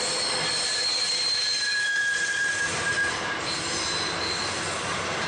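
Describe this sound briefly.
Loaded grain train's wagons rolling past with a steady rumble of wheels on rail. Shrill wheel squeals come and go over it.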